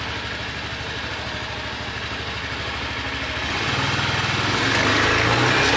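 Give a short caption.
Znen Roar 250cc scooter's single-cylinder four-stroke engine idling.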